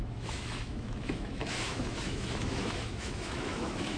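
Plastic Pelican fishing kayak hull scraping and sliding over dry leaf litter as it is dragged by its carry handle, louder about two seconds in, over a steady low rumble of wind on the microphone.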